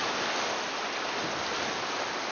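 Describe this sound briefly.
River water rushing past a drift boat as it rides through a rapid: a steady, even rushing hiss.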